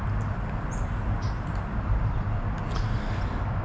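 Steady low outdoor background noise, with a brief high chirp about a second in and a few faint ticks.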